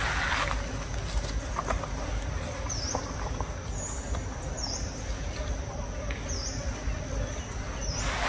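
Young macaques scuffling on dry leaf litter: faint rustling and small crackles, strongest at the start and again near the end. A steady high-pitched whine runs underneath, dipping briefly in pitch every second or two.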